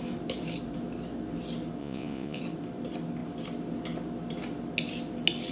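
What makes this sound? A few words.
whisk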